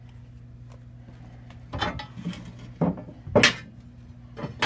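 Metal floor plate of a wood stove clanking and knocking against the firebox as it is lifted and shifted by hand. Several knocks come from about two seconds in, the loudest about halfway through.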